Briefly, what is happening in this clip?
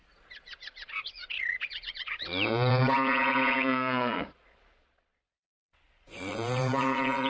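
Cattle mooing.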